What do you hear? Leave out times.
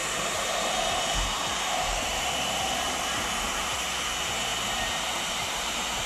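Handheld hair dryer running steadily, a rush of blown air with a faint steady whine, aimed at a glued plastic base cover.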